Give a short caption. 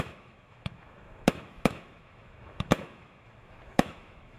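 A 25-shot, 30 mm consumer firework battery (cake) firing its red peony shells.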